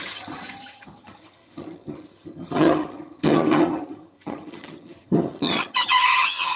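A rooster crows once, a long call of about two seconds starting near five and a half seconds in. Before it come a few knocks and thumps, the loudest about two and a half seconds in.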